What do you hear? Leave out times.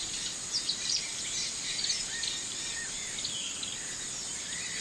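Many small birds chirping and calling over a steady, high insect buzz, like crickets.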